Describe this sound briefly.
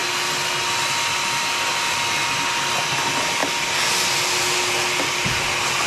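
A bee vac's vacuum motor runs steadily with a constant whine while its hose sucks bees off the exposed comb in a roof cavity.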